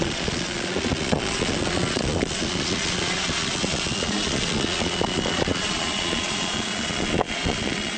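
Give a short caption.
Small fixed-wing UAV's propeller motor running steadily.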